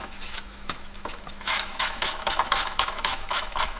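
Small hand ratchet clicking as it is swung back and forth on a fastener at the oil pan, undoing it to drain the oil. A few scattered clicks at first, then from about two seconds in a fast, even run of about six or seven clicks a second.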